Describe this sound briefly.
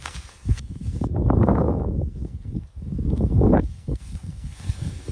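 Gear being handled and packed: rustling of fabric bags and knocks and clicks from a bicycle.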